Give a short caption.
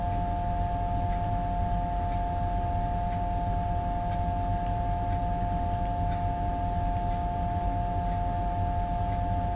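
A steady background whine of two held tones close together in pitch, over a low hum, unchanged throughout.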